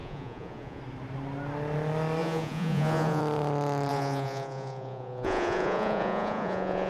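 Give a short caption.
Car engines accelerating hard along a street.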